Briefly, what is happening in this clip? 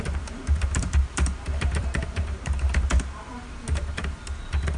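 Typing on a computer keyboard: quick, irregular key clicks with low thuds beneath them, in bursts and short pauses.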